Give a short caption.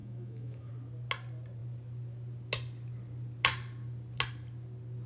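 Metal spoon clinking against a glass baking dish of food: five sharp clinks.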